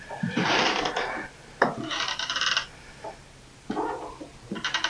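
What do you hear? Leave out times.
Wooden boards creaking and knocking under footsteps.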